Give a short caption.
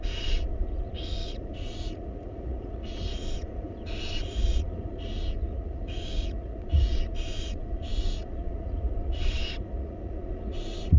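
Barn owl nestlings' hissing begging calls, the food-begging "snore".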